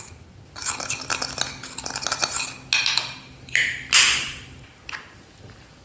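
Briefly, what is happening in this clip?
A metal spatula scraping and crumbling pressed powder eyeshadow out of its plastic compact: light clicks of handling.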